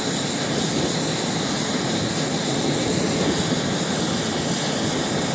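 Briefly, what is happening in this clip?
F/A-18 Hornet fighter jet engines running on the ground.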